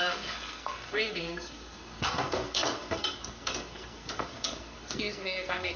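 A utensil stirring food in a pan on the stove, with a run of clinks and scrapes against the pan through the middle.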